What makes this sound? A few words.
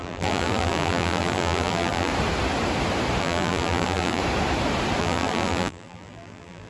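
stream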